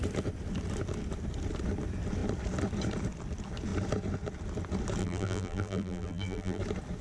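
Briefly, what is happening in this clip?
Wind buffeting the microphone over the steady rumble of an electric wheelchair-bike attachment rolling over a rough grass and dirt track, with frequent small rattles and knocks from the ground.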